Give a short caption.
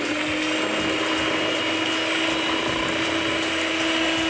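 Electric hand mixer whipping egg whites with sugar in a plastic bowl.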